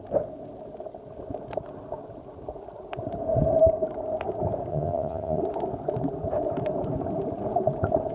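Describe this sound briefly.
Muffled underwater sound picked up by a submerged phone: a steady hum with gurgling water and scattered knocks.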